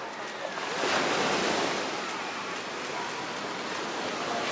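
Ocean surf washing and breaking, swelling louder about a second in and again near the end.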